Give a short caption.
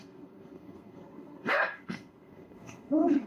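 Small curly-coated dog barking at a teasing hand.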